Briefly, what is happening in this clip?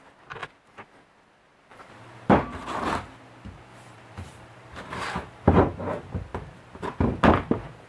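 Workshop handling noise at a CNC mill.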